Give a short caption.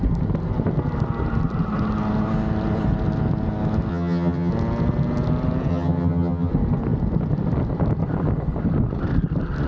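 Rotax kart's two-stroke engine heard onboard at speed, its pitch climbing and dropping as the kart accelerates down straights and slows for corners, with wind buffeting the microphone.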